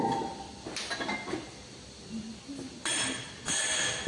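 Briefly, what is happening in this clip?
Steel tools clanking and scraping against the pressing-roller assembly of a flat die wood pellet mill.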